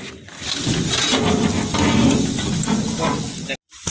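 Dry wheat straw rustling and a thresher's straw-clogged metal mesh sieve scraping as it is pulled out of the machine, with indistinct voices.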